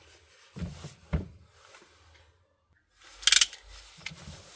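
Small taps and knocks of phone parts and tools being handled during a smartphone teardown, two about a second in, then a brief sharp scrape about three and a half seconds in, the loudest sound, followed by lighter clicks.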